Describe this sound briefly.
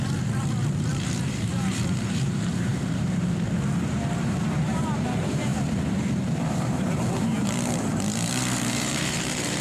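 Several ATV engines racing together in a steady, loud drone, their pitch rising and falling as the riders accelerate and back off.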